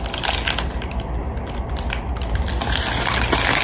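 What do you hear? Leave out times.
Paper fast-food wrappers and a paper bag rustling and crinkling as they are handled.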